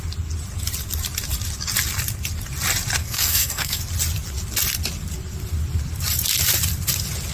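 Dry fallen leaves and twigs crackling and rustling under a month-old puppy's paws and nose as it walks and sniffs through them. The crackles come in irregular bursts, with a sharp crack about four and a half seconds in and a louder cluster just after.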